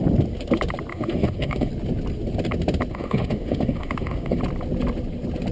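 Golf cart rolling over a bumpy grass track: a steady low rumble with frequent small rattles and clicks.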